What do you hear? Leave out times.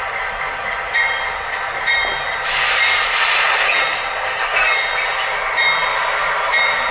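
Sound decoder of an MTH HO-scale CN diesel locomotive model playing through its small onboard speaker: the diesel engine runs steadily.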